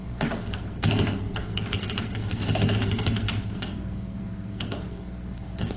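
Computer keyboard typing: faint, irregular keystrokes, coming in a quick run through the first few seconds and thinning out toward the end.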